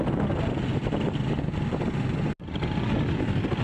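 Steady motor-vehicle noise, with engine and road rumble. The sound cuts out sharply for a split second about two and a half seconds in.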